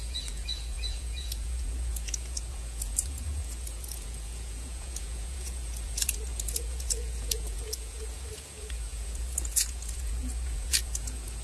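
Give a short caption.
Outdoor ambience.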